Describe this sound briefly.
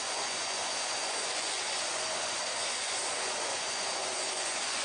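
Miele bagged cylinder vacuum cleaner running steadily, its floor head pushed back and forth over carpet, with a thin high whine over the noise of the motor and airflow.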